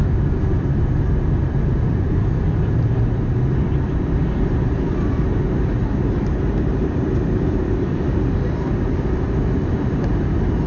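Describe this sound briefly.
Airbus A320 cabin noise in flight: a steady low rumble of the jet engines and the airflow past the fuselage, heard at a window seat beside the engine.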